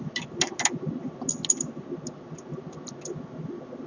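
Light, sharp clicks and ticks of a dropper and glass test tubes being handled in a test-tube rack, about a dozen in the first three seconds, then they stop.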